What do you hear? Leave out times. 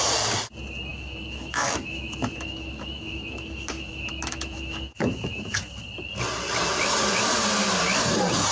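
Nylon zip ties being pulled tight around a foam pool noodle.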